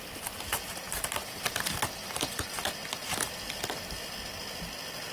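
A cat stepping about with its claws ticking as they catch: a quick, irregular run of sharp clicks between about a half and three and a half seconds in.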